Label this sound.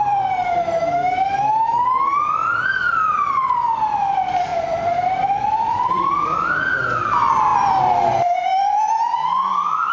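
ambulance siren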